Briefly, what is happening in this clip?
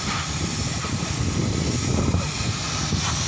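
High-pressure water spray hissing steadily against the finned core of a compressor aftercooler as it is washed.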